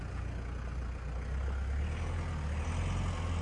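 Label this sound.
truck engine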